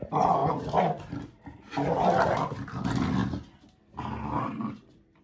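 Young American Bully puppy growling in three bouts while tugging a toy with an older dog: play growling.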